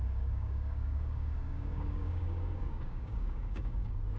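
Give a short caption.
Cab interior of a 1993 Ford F-150 on the move: the 4.9-litre (300 cubic-inch) inline-six pulls with a steady low rumble from the tyres on gravel.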